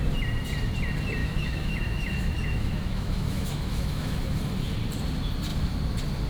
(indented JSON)
{
  "title": "普慶公園, Zhongli Dist., Taoyuan City - in the Park",
  "date": "2017-11-29 09:09:00",
  "description": "in the Park, Traffic sound, Birds and Dog, The plane passed by, Binaural recordings, Sony PCM D100+ Soundman OKM II",
  "latitude": "24.95",
  "longitude": "121.25",
  "altitude": "153",
  "timezone": "Asia/Taipei"
}